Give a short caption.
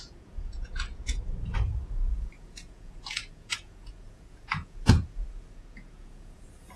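Scattered small clicks and taps of metal repair tools and parts being handled on an opened iPhone 7.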